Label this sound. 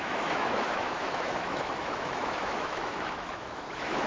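ocean waves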